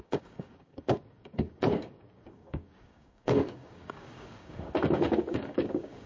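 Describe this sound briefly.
Sharp knocks and clacks of pine beehive super boards being handled and fastened on a workbench, a few much louder than the rest.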